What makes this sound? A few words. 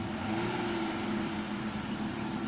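car engine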